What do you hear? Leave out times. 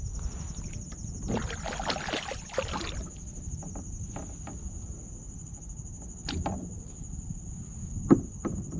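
Handling sounds aboard a plastic kayak as a small catfish is pulled in and lifted aboard.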